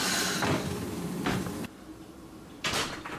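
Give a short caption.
Several sharp knocks and clatters of things being handled in a kitchen.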